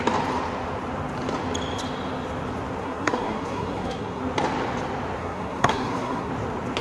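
Tennis ball struck by rackets and bouncing on a hard indoor court during a rally, a sharp hit every second or so, echoing in a large empty hall.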